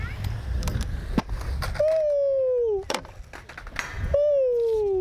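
Stunt scooter wheels rolling on concrete with a few sharp knocks from the deck and wheels. Then come two long, loud, falling shouts of "ohhh" as the onlookers react to a trick.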